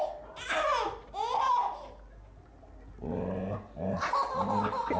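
A baby laughing and squealing, with a Doberman growling low in play from about three seconds in.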